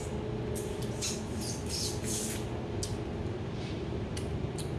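Eating by hand: a series of short, sharp crunches and crackles, typical of crab shells being cracked and chewed. A steady low hum runs underneath.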